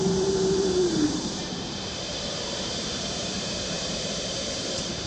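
Steady hum and hiss of running machinery in an industrial robot cell. A motor whine rises in pitch, holds, and drops away a little over a second in.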